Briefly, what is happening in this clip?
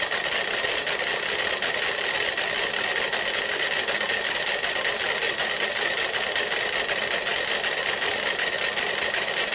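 Dozens of clockwork metronomes ticking at once on a shared platform, out of step with one another, so their clicks merge into a dense, steady rattle with no clear beat.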